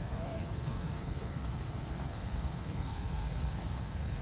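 Evening chorus of crickets and other insects: a steady, unbroken high-pitched shrill.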